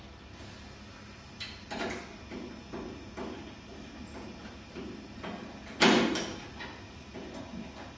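Sheet-metal battery tray panel being pushed and worked into position by hand: a string of knocks and clunks, the loudest a bang about six seconds in.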